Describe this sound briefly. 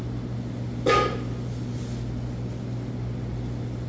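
Steady low hum of kitchen machinery.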